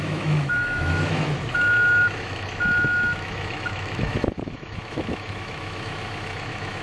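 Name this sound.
backhoe loader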